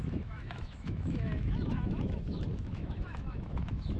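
A horse walking, its hooves clip-clopping on a gravel track, over a low steady rumble.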